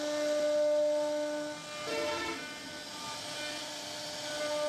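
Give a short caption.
CNC router spindle whining at a steady pitch while its bit cuts into a wooden door panel.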